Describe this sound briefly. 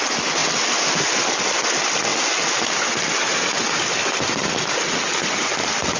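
Steady rain falling on rice plants and bamboo leaves.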